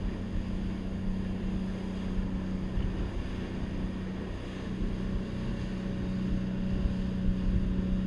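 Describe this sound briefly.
Dive boat's outboard motor running steadily at cruising speed, a constant low drone, over a steady hiss of wind and rushing water.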